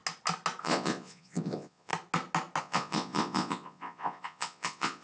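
Small ball-peen hammer tapping repeatedly, about four light taps a second, driving the receiver pins out of a Henry Homesteader 9mm carbine, with a brief pause about three and a half seconds in.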